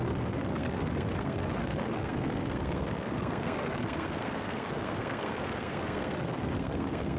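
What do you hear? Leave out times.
A light high-wing aircraft's propeller engine droning steadily in cruise, buried in heavy wind rush through the open door and window.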